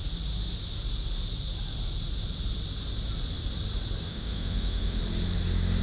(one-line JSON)
{"title": "Xingfu St., Zhongli Dist. - Next to the park", "date": "2017-07-10 17:35:00", "description": "Cicadas, sound of birds, Traffic sound", "latitude": "24.95", "longitude": "121.24", "altitude": "140", "timezone": "Asia/Taipei"}